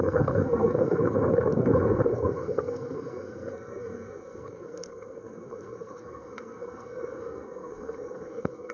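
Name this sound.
scuba bubbles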